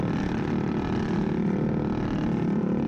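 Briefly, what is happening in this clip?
Stock Predator single-cylinder four-stroke kart engines running hard together in a racing pack, their note rising and falling with the throttle through the turns.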